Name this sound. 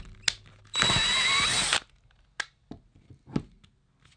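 drill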